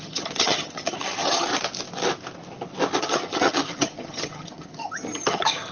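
Packing tape being peeled and torn off a cardboard shipping box and the flaps pulled open: irregular scratchy tearing and rustling, with a sharp click a little under a second in.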